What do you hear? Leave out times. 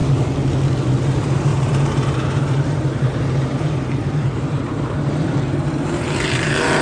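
Dirt modified race cars' V8 engines running together on track in a steady, loud drone.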